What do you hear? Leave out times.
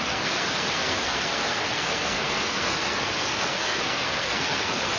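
Steady, even hiss from a blank, unrecorded stretch of an old home-movie tape transfer, with nothing else heard.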